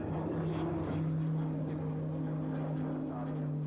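Piston-engined fighter plane's engine droning steadily, with a slight rise in pitch in the first second before it holds even.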